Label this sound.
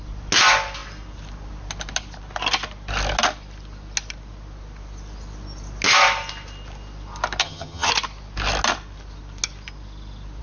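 air rifle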